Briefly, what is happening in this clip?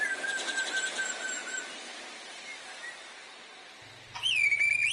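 Drongo (srigunting) singing: a run of clicks and chatter with a long, slowly falling whistle.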